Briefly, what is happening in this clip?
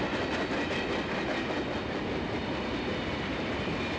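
A train passing close by, its cars rolling past the whole time with a loud, steady rumble.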